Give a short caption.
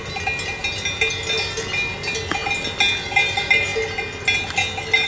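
Swiss cowbells on a herd of grazing cows, clanking irregularly and overlapping in a continuous jangle of several different pitches.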